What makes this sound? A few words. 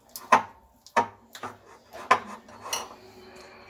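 spoon and bowl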